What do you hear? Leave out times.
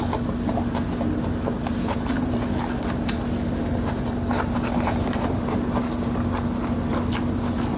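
Close-miked chewing and mouth sounds of people eating grilled yellowfin tuna and rice by hand.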